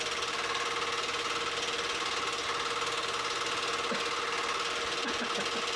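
8mm film projector running: a steady rapid clatter with a constant hum under it.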